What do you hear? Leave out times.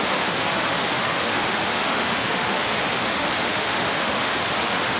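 Steady rushing of a gorge river's water, an even unbroken hiss.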